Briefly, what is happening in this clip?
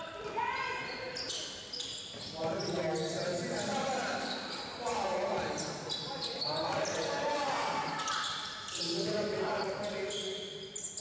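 Basketball bouncing on a hardwood gym floor during play, with voices of players and spectators shouting and talking in an echoing sports hall.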